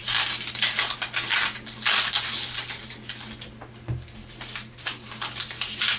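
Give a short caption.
Trading card pack wrapper crinkling and tearing as it is opened by hand, in repeated bursts with short pauses between them.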